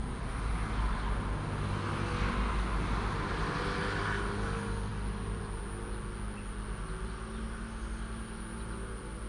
北部橫貫公路40號, Fuxing Dist., Taoyuan City - In the small temple
In the small temple, sound of birds
Traffic sound, Chicken cry
Zoom H2nMS+XY